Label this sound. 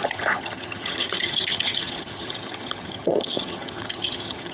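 chewing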